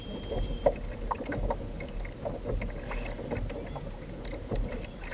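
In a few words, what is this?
kayak hull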